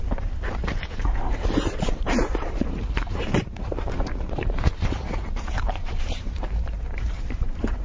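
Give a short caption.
Close-miked chewing and lip-smacking on soft, sticky peach-shaped mochi: a continuous run of wet clicks and smacks with a few louder clusters, mixed with crinkling of the clear plastic film wrapped around the mochi.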